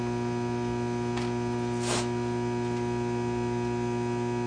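Steady electrical mains hum with several steady overtones, and a faint brief rustle about two seconds in.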